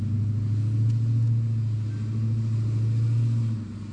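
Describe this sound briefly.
Lexus IS F's 5.0-litre V8 pulling uphill under load through a muffler-deleted exhaust, a steady low drone that slowly climbs in pitch.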